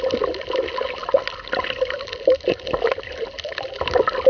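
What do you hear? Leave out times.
Underwater sound through a submerged camera: a dense crackle of small clicks over a steady hum.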